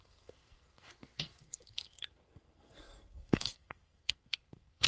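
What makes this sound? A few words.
handling noise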